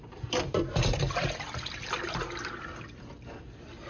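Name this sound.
tap water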